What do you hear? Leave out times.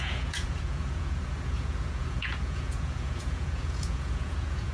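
Scattered light clicks and rustles of paper cards and small plastic slime containers being handled, over a steady low hum.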